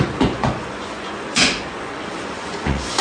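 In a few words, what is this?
clapping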